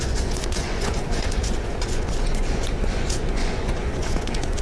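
Irregular light clicks and scratches from kittens' claws catching in cloth trousers as they climb a person's leg, over a steady low rumble.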